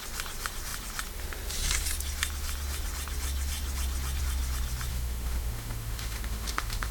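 A wooden craft stick stirring thick acrylic paint in a plastic cup, mixing it smooth: faint scraping and light clicks of the stick against the cup walls. A steady low hum runs underneath.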